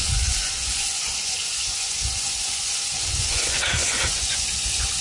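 Bolognese mince and sauces sizzling in a cast iron pot over a wood fire, a steady faint hiss. About three and a half seconds in comes one brief, louder rasp.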